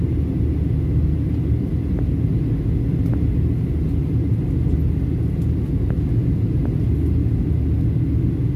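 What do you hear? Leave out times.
Steady low rumble of airflow and CFM LEAP-1B engines heard inside the cabin of a Boeing 737 MAX 9 on approach, from a seat over the wing.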